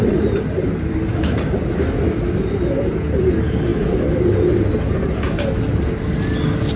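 Domestic pigeons cooing, a low, steady, overlapping murmur of coos, with a few faint high chirps in the middle.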